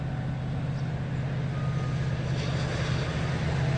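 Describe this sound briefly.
GO Transit MP40PH-3C diesel locomotive approaching at the head of a bilevel commuter train. Its engine is a steady low drone that grows gradually louder.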